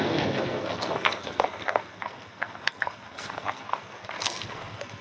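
Pickup truck rolling slowly past on a gravel road. A steady engine and tyre noise fades over the first second or so. Then come scattered crackles and pops of gravel under the tyres, the sharpest about four and a half seconds in as the truck passes close.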